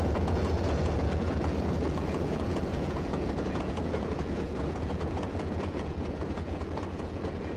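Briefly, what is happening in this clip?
Diesel passenger train led by EMD E-unit locomotives passing by.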